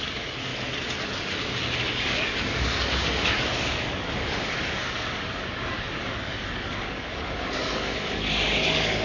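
Street traffic: a steady wash of vehicle noise with a low engine rumble that swells as vehicles pass, about two to three seconds in and again near the end.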